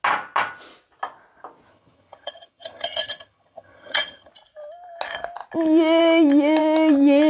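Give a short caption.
A metal spoon clinks and scrapes against a glass bowl and glassware while whipped dalgona coffee mixture (instant coffee, sugar and water) is stirred.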